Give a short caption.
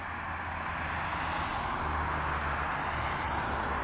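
Car approaching along the road.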